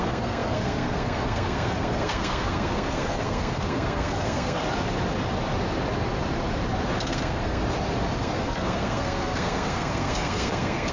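Steady din of engine assembly-line machinery, with occasional short, sharp metallic clicks and clanks.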